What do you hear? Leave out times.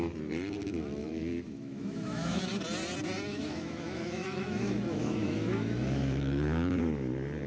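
Motocross bike engines revving hard on a dirt track, the pitch rising and falling again and again as the riders accelerate and back off through the corners, with more than one bike heard at times.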